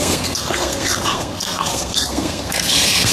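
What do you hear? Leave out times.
Freezer frost being scraped and scooped from a chest freezer's walls by gloved hands, with crackling clicks.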